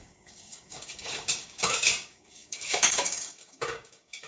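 Kitchen dishes and metal utensils clattering: a run of separate clinks and knocks at uneven intervals.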